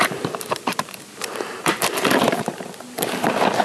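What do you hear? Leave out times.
Plastic wrapping being torn and crumpled off a DVD case.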